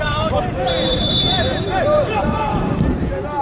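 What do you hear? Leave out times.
Football pitch ambience.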